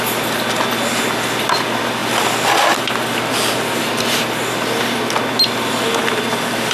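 Steady indoor room hum with a few light clicks and a brief rustle about two and a half seconds in, from handling at a service counter.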